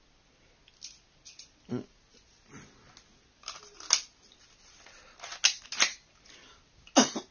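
Scattered sharp plastic clicks and rattles as BBs are loaded into a cheap spring-powered BB pistol and it is handled. A louder clack comes about six and a half seconds in, followed by a short low vocal sound.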